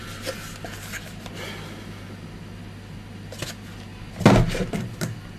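Cardboard fan packaging being handled on a desk: faint rustling, then a single sharp knock a little over halfway through, followed by a few light clicks.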